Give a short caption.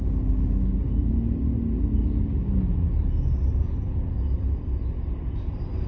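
Bus engine and road rumble heard from inside the cabin.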